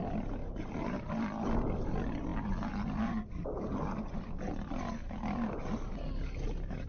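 Lion and tiger roaring and growling as they fight, the calls overlapping one after another without a break, over a steady low hum.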